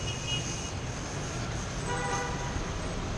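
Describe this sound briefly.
Steady city road traffic and low rumble on a helmet-mounted action camera as the bicycle rides through town.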